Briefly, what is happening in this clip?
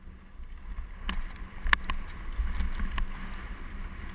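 Mountain bike riding fast down a rough dirt-and-stone trail, recorded on a GoPro HD Hero: a constant low rumble with frequent sharp knocks and rattles as the wheels and frame hit stones and bumps.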